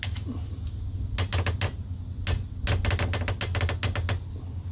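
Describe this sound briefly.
Side-cutting can opener being cranked around the bottom rim of an aerosol spray can: runs of rapid clicking from the turning gear, with single sharper clicks between.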